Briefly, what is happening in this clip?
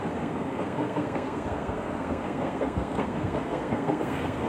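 Steady background noise with a couple of faint, short knocks, and no speech.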